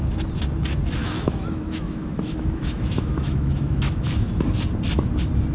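Tennis rally: repeated shoe scuffs and shuffling steps on the court, with a fainter racket hitting the ball about one and a half seconds in and a sharp, louder racket strike on the ball about four and a half seconds in, over a steady low rumble.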